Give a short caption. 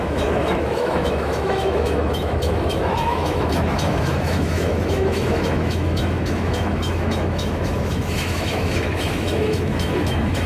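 Freight cars rolling past with a steady low rumble and clatter of wheels on rail.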